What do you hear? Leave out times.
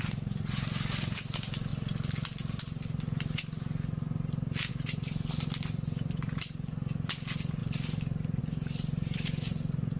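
Branches of a jackfruit tree being pruned: dry twigs and leaves crackling and snapping in irregular sharp cracks as they are cut and pulled away, over a steady low hum.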